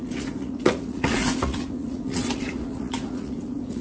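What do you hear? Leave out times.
Wooden spoon stirring mixed vegetables in a thick sauce in a stainless steel saucepan: soft wet squishing with a few sharp knocks of the spoon against the pot.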